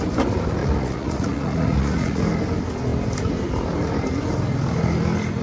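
An engine running steadily, a continuous low mechanical drone that eases off at the very end.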